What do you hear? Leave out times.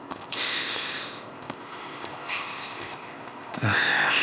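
A person sighing.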